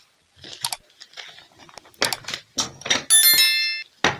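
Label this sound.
chime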